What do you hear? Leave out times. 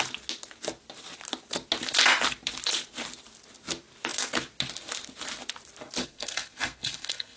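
Rainbow slime squished and kneaded by hand, with irregular crackling, clicking and squelching.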